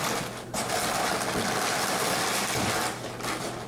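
A cardboard box being handled and tipped, with small potato chip bags crinkling and shifting inside it, and a couple of knocks against the cardboard.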